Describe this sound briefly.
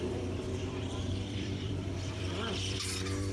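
Sportbike engines running and being revved, a low steady drone with the pitch drifting up and down.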